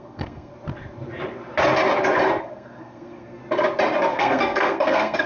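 Pots and pans clattering as a pan is fetched out: a short burst of clanking about two seconds in, then a longer stretch of clanking from about four seconds.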